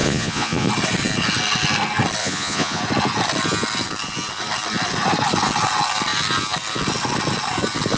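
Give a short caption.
Benchtop hollow-chisel mortiser running, its square chisel and auger bit plunged again and again into a wooden block to cut a mortise, with an uneven grinding as the chips are bored out.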